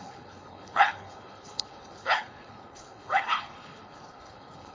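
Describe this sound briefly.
Coyote barking over and over.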